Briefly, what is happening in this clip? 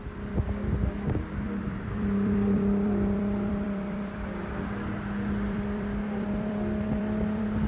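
Cars driving at speed side by side: a steady engine drone that holds one pitch, under heavy wind noise on the microphone from the open side window.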